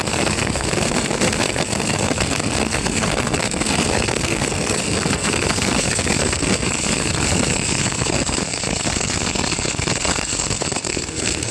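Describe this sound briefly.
Caterham Roadsport race car's Ford Sigma 1.6 four-cylinder engine running hard at racing speed, picked up by an onboard camera with heavy wind rush over the open car. The sound is steady and loud, with no pauses.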